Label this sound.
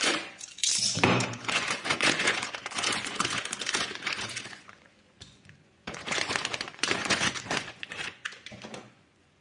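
plastic bag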